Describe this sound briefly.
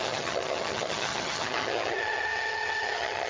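Cumbres & Toltec K-36 steam locomotive #487 working hard uphill.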